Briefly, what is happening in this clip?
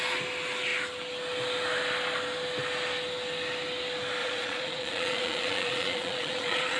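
AmazonBasics wet-and-dry vacuum cleaner running with a steady motor whine. Its all-purpose brush nozzle sucks over a surface, and the rushing airflow swells and dips as the brush moves.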